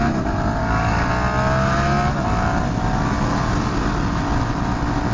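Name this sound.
motorcycle engine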